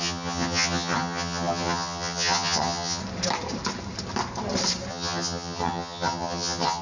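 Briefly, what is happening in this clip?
Rally on a one-wall handball court: a rubber ball smacked by players and off the wall, giving many sharp, irregular cracks, with sneakers scuffing on the court between them.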